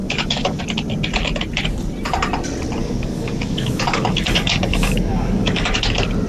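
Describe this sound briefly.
Computer keyboard typing: quick runs of key clicks in bursts.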